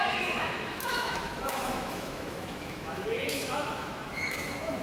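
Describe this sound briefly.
Badminton rackets striking a shuttlecock, sharp repeated hits during rallies, echoing in a large hall, with indistinct voices in the background.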